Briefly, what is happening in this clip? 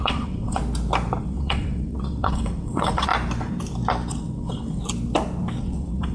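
Irregular small clicks and clinks as a VW 2.5L five-cylinder engine's vacuum pump is wiggled and worked loose from the cylinder head by a gloved hand, metal knocking lightly on metal.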